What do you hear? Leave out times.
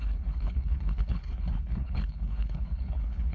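Vehicle driving along a rough dirt track: a steady loud low rumble with frequent rattles and knocks from the bumps.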